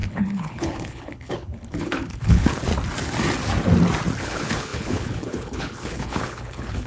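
Crinkling, rustling nylon of a Thermarest NeoAir XLite air mattress being handled and shaken out.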